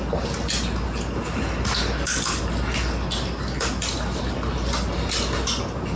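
Eating sounds: chewing and wet mouth smacking with irregular small clicks and taps of plastic forks on takeout containers.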